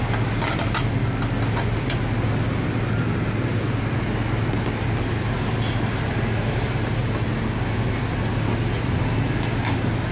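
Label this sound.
restaurant ambience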